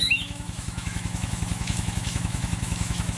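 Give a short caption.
White-rumped shama singing.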